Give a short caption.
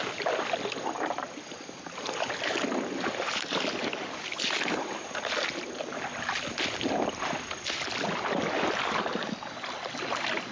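Footsteps wading through a shallow, rocky creek.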